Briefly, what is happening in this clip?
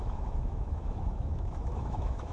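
Small waves washing and sloshing against the boulders of a rock jetty, under a low rumble.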